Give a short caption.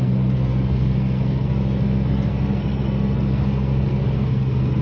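Scania K310 coach's rear-mounted 8.9-litre five-cylinder turbo-diesel (DC9) engine running, its pitch rising and falling slightly.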